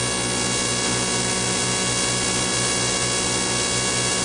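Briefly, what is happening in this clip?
Steady electrical hum with many overtones, under a hiss of noise and no other sound: the noise floor of an old analogue video recording with no programme audio on it.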